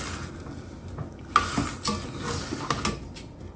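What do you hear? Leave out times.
Metal spoon stirring fish heads, ginger and tomatoes in a stainless steel pot.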